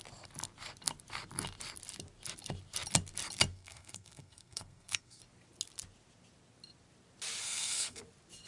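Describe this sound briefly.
Kitchen knife cutting through a baked pizza's crust on a plate: scattered crunching and crackling.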